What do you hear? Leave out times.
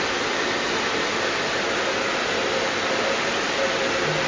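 Handheld electric hair dryer running steadily, a constant rush of blown air with a steady motor whine, as it blows dry a monkey's fur.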